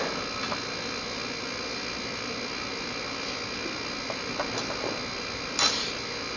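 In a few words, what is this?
copper pipe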